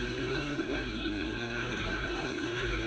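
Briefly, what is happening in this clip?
A 155cc pitbike engine racing on a dirt track, repeatedly revving up and easing off through the corners, with wind rush over it.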